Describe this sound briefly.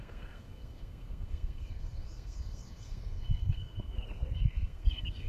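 Small birds chirping in short whistled calls over a low rumble.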